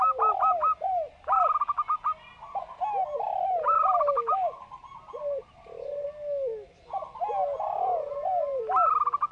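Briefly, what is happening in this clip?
Several doves cooing together, a mix of spotted dove (tekukur), zebra dove (perkutut) and local puter dove.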